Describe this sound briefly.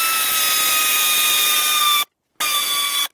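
Power ratchet with a 5.5 mm socket spinning out the small screws along the front radiator support cover.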